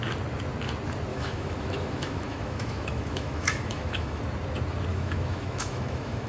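Roti prata being bitten and chewed close to the microphone: a run of small crisp crackles and clicks, with one sharper click about three and a half seconds in, over a steady low hum.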